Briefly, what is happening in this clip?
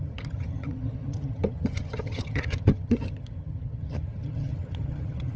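Rummaging in a storage compartment and handling a candy-bar wrapper.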